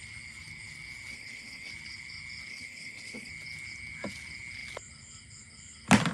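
Night chorus of frogs and insects: a steady high trill stops suddenly about four and a half seconds in, under fast, evenly repeating calls higher up. A single loud knock comes near the end.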